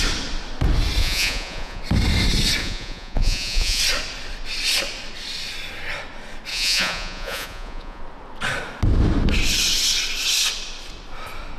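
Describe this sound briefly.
Kung fu practitioners performing a Ging Mo form: feet sliding and scuffing on the floor and uniforms swishing in short rushes.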